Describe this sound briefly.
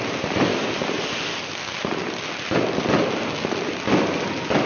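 Aerial firework shells bursting overhead in a dense barrage.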